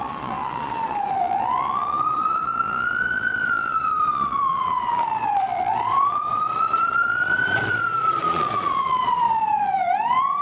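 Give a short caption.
FDNY EMS ambulance siren on a slow wail.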